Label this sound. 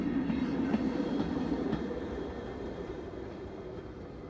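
steam train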